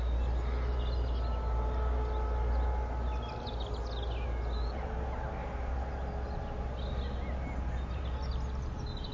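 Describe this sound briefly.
Scattered bird calls, short chirps and whistles, over a low steady hum of countryside background noise.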